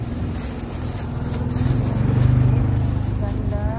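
A steady low mechanical hum, like an idling engine, that swells in the middle, with murmured voices over it and a short rising vocal sound near the end.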